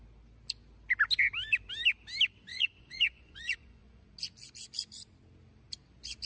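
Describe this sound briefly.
White-rumped shama (murai batu) singing.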